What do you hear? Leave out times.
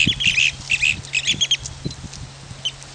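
Birds calling.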